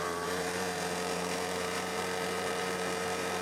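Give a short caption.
X-1 pocket bike's small two-stroke engine idling with a rapid rattling beat.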